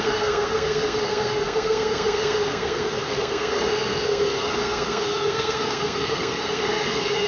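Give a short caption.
Amtrak Northeast Regional passenger train approaching and passing at speed.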